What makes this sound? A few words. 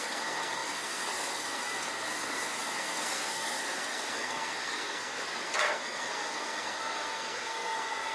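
blower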